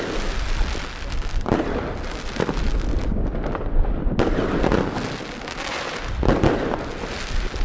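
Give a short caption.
Aerial fireworks going off in rapid succession: a dense, unbroken barrage of bangs and crackling from bursting shells.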